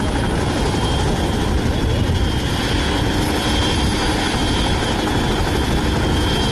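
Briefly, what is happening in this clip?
HH-46E Sea Knight tandem-rotor helicopter running on the ground just after start-up, its twin turboshaft engines giving a steady high whine over the noise of both rotors turning.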